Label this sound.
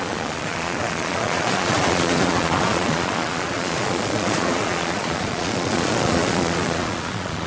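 ocean waves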